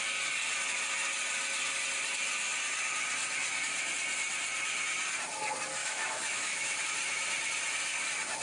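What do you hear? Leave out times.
Semi-automatic band-saw log cutting machine for toilet paper and kitchen towel rolls running steadily, a constant machine noise with a high steady tone.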